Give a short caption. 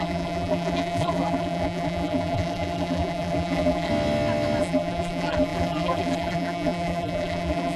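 Airliner's engines heard from inside the passenger cabin during the climb after takeoff: a loud, steady drone with several constant whining tones over a low rumble.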